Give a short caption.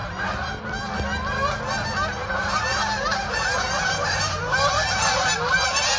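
A large flock of Canada geese flying overhead, many birds honking at once in a dense, unbroken chorus.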